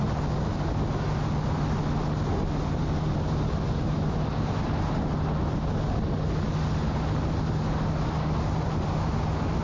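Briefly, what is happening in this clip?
Honda Gold Wing F6B motorcycle cruising on the highway: a steady flat-six engine hum under loud wind and road noise.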